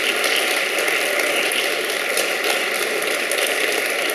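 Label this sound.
applause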